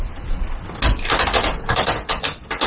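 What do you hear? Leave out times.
Clunks, knocks and rattles of a scooter being set up and strapped down on a motorcycle lift.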